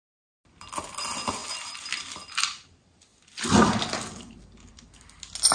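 Dry cat kibble poured from a small scoop into glass and ceramic bowls, the pellets clinking and rattling in three short pours.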